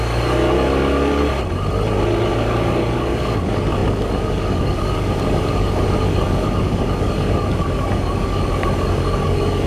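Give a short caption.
Vehicle engine running while driving along a dirt track.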